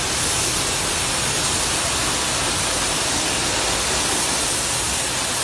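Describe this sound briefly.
Automatic motorbike wash machine: a low machine hum.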